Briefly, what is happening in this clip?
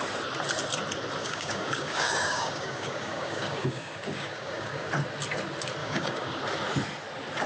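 Steady rush of water pouring through a dam's open spillway gates, with scattered clicks and knocks from a fishing lure, pliers and gear being handled in an aluminium boat.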